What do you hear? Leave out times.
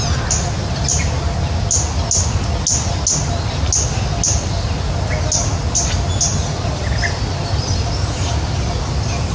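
Bird calling in the background.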